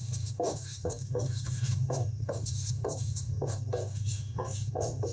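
Marker pen writing on a whiteboard: short, faint strokes, about two or three a second, over a low steady hum.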